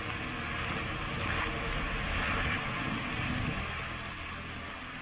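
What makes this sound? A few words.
rainstorm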